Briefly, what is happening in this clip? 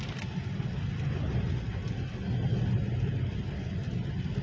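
Car driving on a rain-wet road, heard from inside the cabin: a steady low rumble of engine and tyres.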